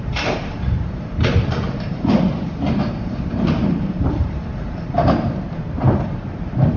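Irregular knocks and scrapes, about eight in all, of chairs and props being handled on a stage as actors settle at their desks.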